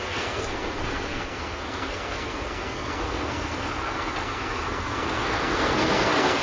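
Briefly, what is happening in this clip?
A train running past on the track close by, a steady rolling rumble of wheels on rail with scattered clicks.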